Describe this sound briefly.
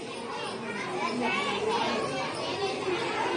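Many schoolgirls' voices talking at once, a steady overlapping chatter with no single voice standing out.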